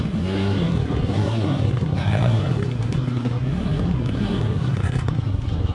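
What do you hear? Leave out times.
Husqvarna 300 two-stroke dirt bike engine running under the rider, its revs rising and falling with the throttle over rough single track.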